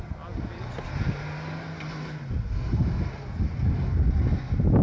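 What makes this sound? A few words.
jeep engine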